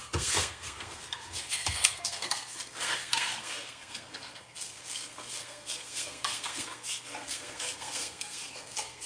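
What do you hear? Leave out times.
Thin sheet metal being bent by hand around a metal pipe: faint rubbing and scraping with scattered light ticks and taps of the metal.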